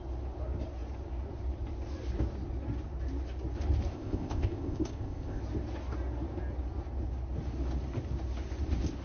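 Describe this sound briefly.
Steady low engine and road rumble heard inside a moving double-decker bus.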